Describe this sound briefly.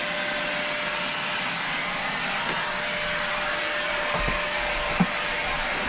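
Dyson cylinder vacuum cleaner running steadily with a thin whine as it hoovers out cupboards, with a few sharp knocks from the nozzle against the woodwork.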